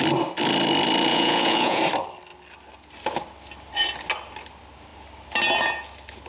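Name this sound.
drill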